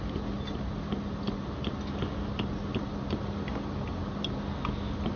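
Motor oil glugging from a plastic jug into a plastic funnel: faint, irregular small clicks and gulps, a few each second, over a steady low hum.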